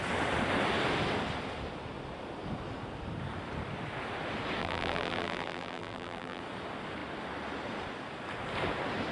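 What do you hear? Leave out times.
Rushing sea water and wind noise.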